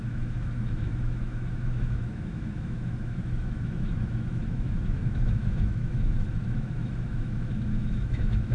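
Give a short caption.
Nissan GT-R driving, its engine and road noise a low, steady rumble.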